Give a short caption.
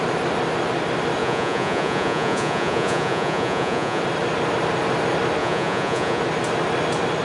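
Loud, steady drone of ship's engine-room machinery, with a few faint high ticks scattered through it.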